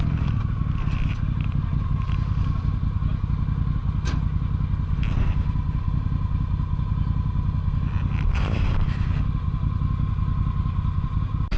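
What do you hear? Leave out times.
Can-Am side-by-side's engine idling steadily.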